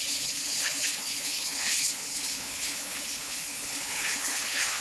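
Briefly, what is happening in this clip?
Gravity-feed compressed-air spray gun hissing steadily as it sprays finish onto wood.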